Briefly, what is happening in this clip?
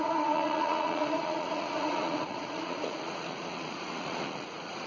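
Heavy rain pouring down in a steady roar while an electric local train runs through the station at speed.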